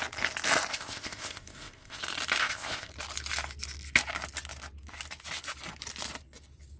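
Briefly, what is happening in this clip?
Foil wrapper of a hockey card pack being torn open and crinkled.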